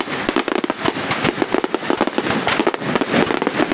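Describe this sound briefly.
Aerial fireworks.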